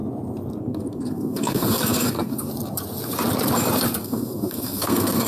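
Walk-behind gas lawn mower being pull-started: three pulls on the recoil cord, each a short burst of cranking, and the engine does not catch and run.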